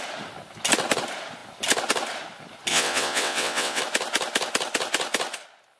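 AA-12 fully automatic 12-gauge shotgun firing: a few single shots and short bursts, then a long burst of about five shots a second lasting about two and a half seconds that cuts off suddenly.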